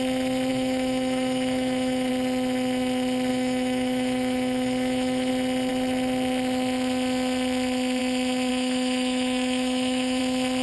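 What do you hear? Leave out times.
Onboard sound of a model aircraft's motor and propeller: a steady droning hum that holds one pitch throughout, with air rushing past the camera.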